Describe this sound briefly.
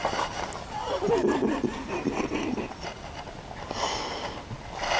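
A husky-type dog eating salad: wet chewing and mouth clicks.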